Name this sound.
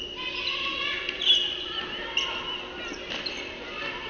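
sneaker squeaks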